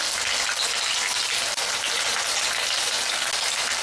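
Food deep-frying in hot oil: a steady sizzle with small crackles and pops.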